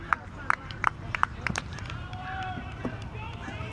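A quick series of sharp taps, about three a second, stopping about two seconds in, over faint outdoor background noise.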